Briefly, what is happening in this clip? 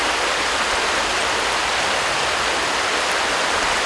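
Steady rush of flowing river water, an even hiss with no let-up.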